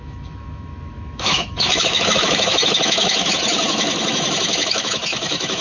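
Craftsman cordless drill turning a Klein step bit in the metal of a hitch receiver, enlarging the pin hole toward 5/8 inch. A short burst about a second in, then a long steady run of motor whine and metal cutting that stops suddenly at the end.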